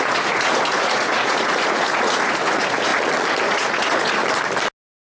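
Audience applauding: a steady patter of many hands clapping, which cuts off abruptly about four and a half seconds in.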